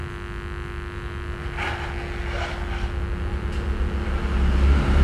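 Low steady background rumble with a faint hum, swelling louder near the end, with a couple of faint clicks about one and a half seconds in.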